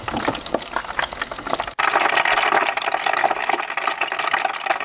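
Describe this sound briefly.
Tteokbokki cooking in a pan.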